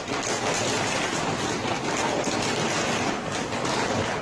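Plastic packaging bag crinkling and rustling steadily as it is handled and pulled about.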